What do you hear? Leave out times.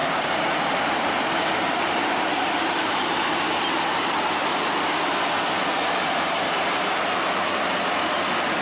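Crown Sumo rice combine harvester running steadily while harvesting, its engine and machinery making a dense, even drone.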